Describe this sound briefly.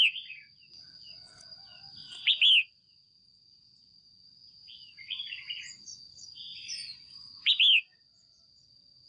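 Female red-whiskered bulbul calling.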